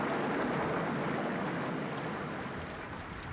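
Loud, steady rushing storm noise of wind and rain. It starts suddenly at the very beginning and eases slightly toward the end.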